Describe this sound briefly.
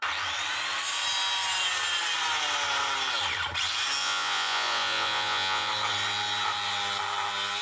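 Handheld angle grinder cutting a groove along a wooden block.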